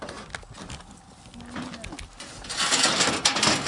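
Clicks and metal clatter, then a loud scraping rattle near the end, from a folding aluminium loading ramp being handled on a pickup's tailgate. A brief voice-like sound comes in the middle.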